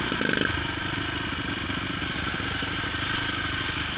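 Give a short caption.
Honda TRX450 sport quad's single-cylinder four-stroke engine running steadily while riding a muddy trail.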